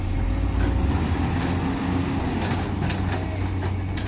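Heavy diesel engine of earthmoving machinery running with a steady low drone, with a few short clanks scattered through.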